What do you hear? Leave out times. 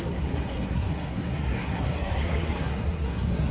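Freight train of rail-carrying flatcars rolling past: a steady rumble of steel wheels on the track that slowly grows louder, with a few brief faint squeals.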